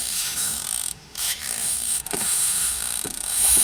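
Spinning reel's drag clicking steadily as a hooked northern pike pulls line out, breaking off briefly about a second in.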